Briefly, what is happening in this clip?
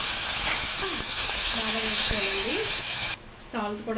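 Chopped onions, green chillies and tomatoes hitting hot tempering oil in a steel pot and sizzling. There are two spells of loud sizzling.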